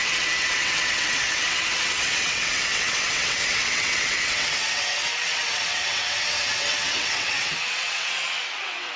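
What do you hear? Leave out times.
Angle grinder cutting steel rectangular tube: a steady, hissing grind.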